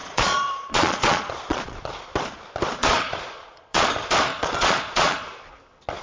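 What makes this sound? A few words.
pistol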